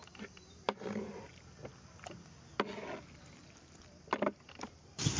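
A few faint, scattered knocks and clicks. Then, about five seconds in, a stone roller starts grinding dried red chillies on a stone grinding slab (ammi), a loud, dense run of crunching and clicking.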